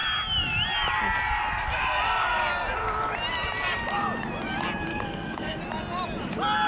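Cricket players shouting and cheering in celebration as the match is won, several voices calling over one another, with one loud drawn-out shout near the end.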